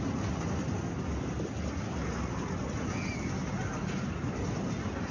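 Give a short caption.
Spinning fairground ride in motion, heard from a seat on the ride: a loud, steady rumble, with a few faint voices calling over it.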